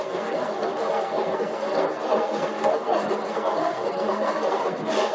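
Stationary exercise bike whirring steadily as it is pedalled against a 160-watt load. A short high beep sounds at the very start.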